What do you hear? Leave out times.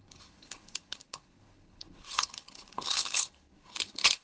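Close-miked biting and chewing of peeled raw sugar cane: the fibrous stalk crunches and tears between the teeth in irregular bursts of crackling, with short pauses between bites.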